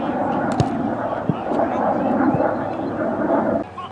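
Indistinct voices over a steady outdoor din, with a few short sharp knocks; the sound cuts off abruptly just before the end.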